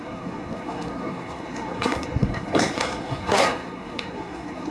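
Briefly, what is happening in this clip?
Parcel packaging being opened and handled: several short rustles.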